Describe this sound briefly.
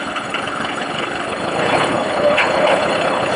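Railway level-crossing warning bell ringing steadily and loudly.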